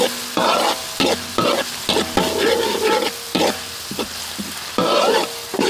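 A steel spatula scraping and clinking against a steel wok in irregular knocks while stir-frying. Minced garlic and red chillies sizzle in the oil underneath.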